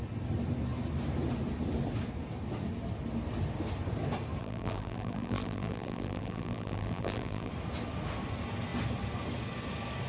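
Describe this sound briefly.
Passenger train running on the track: a steady rumble and hum with sharp wheel clicks over the rail joints.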